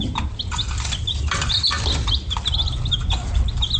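Baby chicks peeping: many short, high chirps from several birds, coming thicker near the end, over a faint low rumble.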